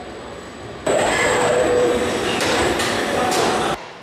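Industrial robot arm fitting a windscreen with its pneumatic suction-cup gripper: a steady machine whine with hiss that starts suddenly about a second in, with two sharp knocks in the second half.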